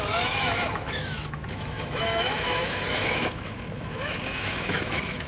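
Axial SCX10 radio-controlled rock crawler's electric motor and geared drivetrain whining as it crawls slowly over rock. The whine glides up and down in pitch as the throttle is worked.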